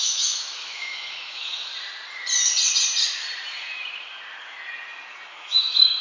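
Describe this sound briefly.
Birds chirping and singing in the surrounding trees, several at once.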